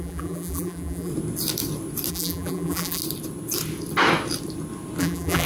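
Soft crunching and scraping of food being handled on a plate: a slice of fried spam is set onto a bed of arugula. Scattered light clicks, with louder crunches about halfway through and near the end.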